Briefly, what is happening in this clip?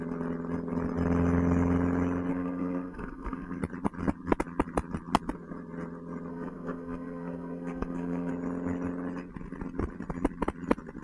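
1969 Alfa Romeo Spider's twin-cam four-cylinder engine and aftermarket exhaust running at road speed.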